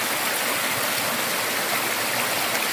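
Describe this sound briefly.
Shallow stream rushing over stones and rock, a steady noisy rush of water.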